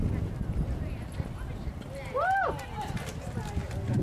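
Hooves of a cantering horse thudding on sand footing, a run of dull low beats. A little past halfway a short, high voice call rises and falls over it.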